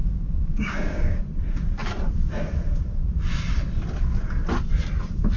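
A climber's short, forceful exhales and breaths, several times, as he pulls through moves on a boulder problem, over a steady low rumble.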